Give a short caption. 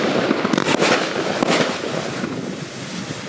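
A 68-shot, 25 mm consumer fireworks cake firing.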